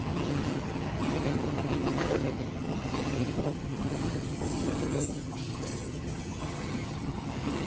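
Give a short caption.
Union Pacific double-stack intermodal freight cars rolling past at speed: a steady rumble of steel wheels on rail with a quick clatter of wheel clicks over the track.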